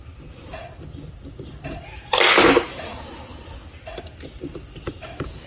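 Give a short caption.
Small ticks and clicks of a hook pick working the pin stacks of an Assa 700 lock cylinder held under tension.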